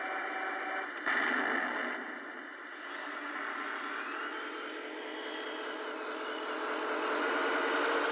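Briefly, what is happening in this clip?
Tamiya 1/16 radio-controlled Sherman Easy Eight model tank driving on asphalt: the steady mechanical running of its motors, gearboxes and tracks.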